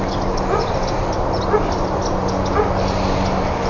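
A dog giving a few faint short whines or yips over steady low background noise.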